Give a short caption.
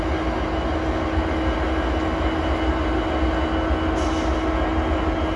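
Canadian Pacific SD70ACU diesel-electric locomotives idling at a standstill: a steady low rumble with a constant hum.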